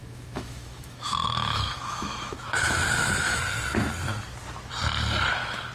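A man snoring, with several loud rasping snores a second or two apart over a faint steady hum. There is a single sharp click in the middle.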